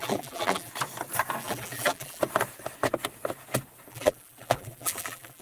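Hard plastic clicking, tapping and rubbing as a dash-cam cover is handled and pressed into place around a rear-view mirror mount, with a sharp click just before the end. A low steady hum runs underneath.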